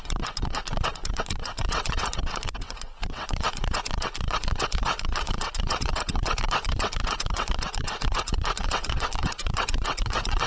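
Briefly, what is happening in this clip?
A horse moving at a quick, steady gait along a paved path, heard from on its back: an even, fast rhythm of hoofbeats and jolts over a loud, continuous low rumble.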